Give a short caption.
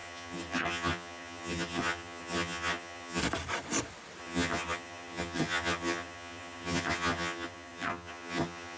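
Kitchen knife slicing and dicing a red bell pepper on a wooden cutting board.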